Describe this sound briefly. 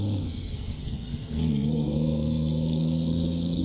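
Heavy diesel vehicle engine accelerating up through the gears.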